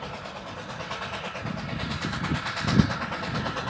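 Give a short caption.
Narrow-gauge steam locomotive hauling a train of coaches, growing steadily louder as it approaches.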